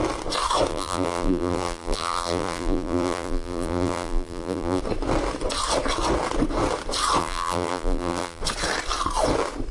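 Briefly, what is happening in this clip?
Hard frozen ice being bitten and chewed close to the microphone: a dense, irregular run of crunching as pieces of purple moulded ice are cracked between the teeth and ground up.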